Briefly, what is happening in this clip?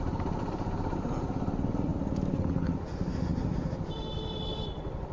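Motorcycle engine running steadily at low road speed as the bike slows down, heard from the rider's seat.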